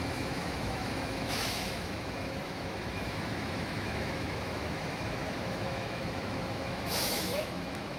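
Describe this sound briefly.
Busscar Vissta Buss coach's diesel engine running as it pulls in and comes to a stop.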